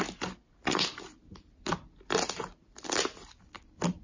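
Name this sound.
slime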